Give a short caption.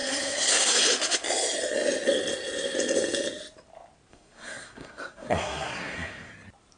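A person gulping down watermelon juice from a glass.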